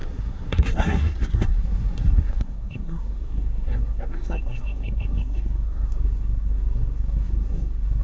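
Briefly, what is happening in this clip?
Steady low rumble inside a stationary car's cabin.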